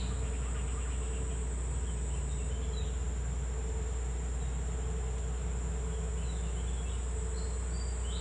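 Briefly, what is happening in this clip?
Steady chorus of forest insects: a continuous high-pitched buzz over a lower droning hum, under a constant low rumble. Brief short chirps come and go throughout.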